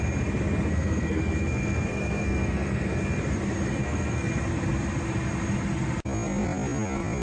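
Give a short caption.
Helicopter engine and rotor noise: a loud, steady drone with a high, steady whine over it.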